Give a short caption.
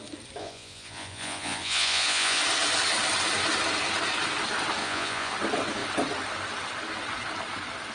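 Hot water poured into a hot wok of spice-fried taro.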